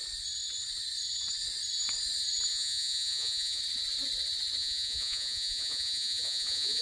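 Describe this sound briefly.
A chorus of insects.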